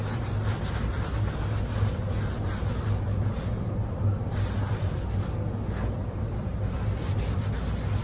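A sponge rubbing silver wax over a sealed, coarse marmorino Venetian plaster sample panel: a continuous scrubbing sound, over a steady low hum.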